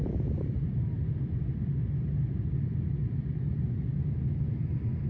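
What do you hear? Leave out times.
Steady low rumble of engine and airflow noise inside the cabin of an Air India Boeing 787 airliner in flight.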